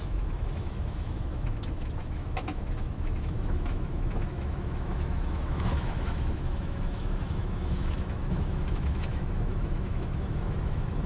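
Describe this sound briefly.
Cab interior of a Mercedes-Benz truck on the move over a rough, unfinished road: a steady low rumble of engine and tyres, with scattered small rattles and knocks from the cab as the truck shakes.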